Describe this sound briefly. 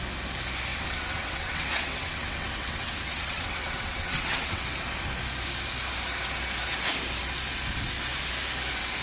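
Concrete pump running steadily while pumping concrete through its delivery hose.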